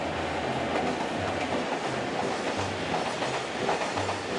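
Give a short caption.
A freight train of cement powder hopper wagons, led by an R160 diesel locomotive, passes through without stopping.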